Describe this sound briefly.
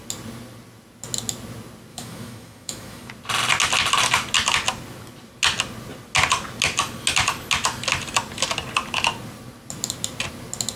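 Computer keyboard clicking in irregular taps.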